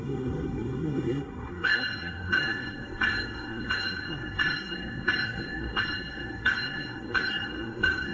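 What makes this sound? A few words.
train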